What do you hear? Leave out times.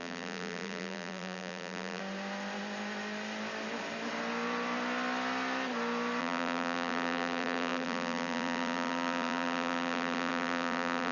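LMP2 prototype's 4.2-litre Gibson V8 heard from the cockpit at racing speed, its pitch stepping with quick gear changes.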